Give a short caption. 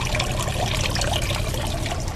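Water pouring and trickling steadily.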